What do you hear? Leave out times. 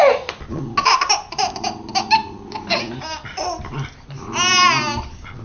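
A baby laughing in short repeated bursts of giggles and belly laughs.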